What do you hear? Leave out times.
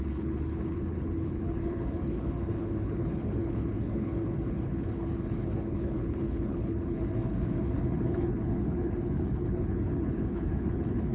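Airbus A220-300's Pratt & Whitney PW1500G geared turbofan engines at high thrust, heard inside the cabin.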